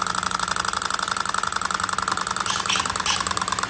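Small walking-beam Stirling engine with a glass displacer tube, spun by a flick of the flywheel, its pistons and beam linkage clattering in a rapid, even rhythm. The hot end is not yet hot enough for it to keep running on its own.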